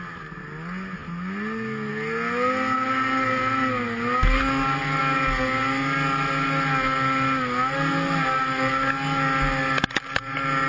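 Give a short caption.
Ski-Doo Summit 800 two-stroke snowmobile engine pulling hard up a steep powder chute.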